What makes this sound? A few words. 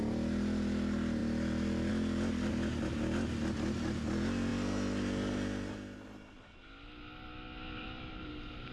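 ATV engine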